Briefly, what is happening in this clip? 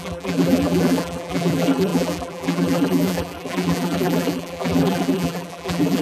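JR Freight container train passing.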